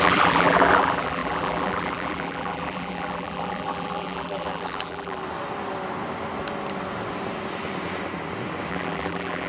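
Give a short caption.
Old Eastern Bloc cars driving past one after another, each engine and its tyre noise swelling and fading as it goes by.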